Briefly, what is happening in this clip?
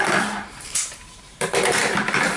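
Scissors snipping and the cardboard packaging of a small toy blind box rustling as it is cut and pulled open. The sound comes in a few short noisy bursts with light clicks.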